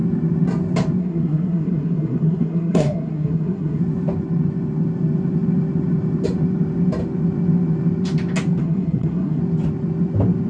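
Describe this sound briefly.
Instant Vortex air fryer preheating, its fan running as a steady hum with a constant tone, with occasional light clicks.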